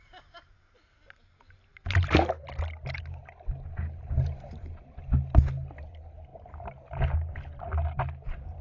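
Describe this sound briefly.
Water heard through an action camera's waterproof housing as it dips under the surface: muffled rushing and sloshing with many thumps and knocks as the housing is moved and handled in the water.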